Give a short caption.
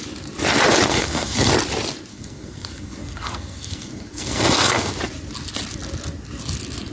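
Woven polypropylene sack rustling and crinkling as it is handled and filled with cempedak fruit, in about six short bursts with quieter stretches between.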